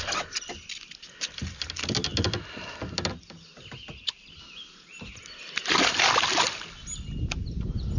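Handling noises from a largemouth bass and a frog lure being unhooked and cleared of weed: scattered small clicks and rustles, then a louder rustling burst about two-thirds through, followed by a steady low rumble near the end.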